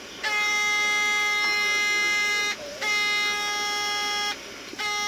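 CB radio speaker sounding a steady, unchanging tone in three long stretches with short breaks between them: a stray signal on the radio that its owner can't account for.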